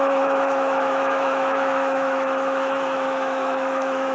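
Football commentator's long held "gol" cry: one steady shouted note that slides up at the start and is held level for about five seconds, over stadium crowd noise.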